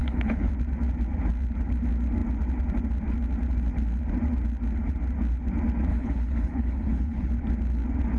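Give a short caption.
Wind rushing over the microphone of a bicycle-mounted camera at race speed, a loud steady low rumble mixed with tyre noise on the road.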